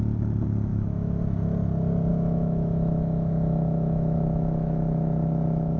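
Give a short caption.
Motorcycle engine and exhaust heard from the rider's seat.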